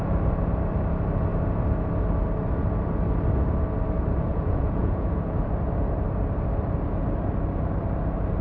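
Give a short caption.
Car driving at a steady speed: a continuous hum of engine and tyre noise with steady engine tones that drift slightly in pitch.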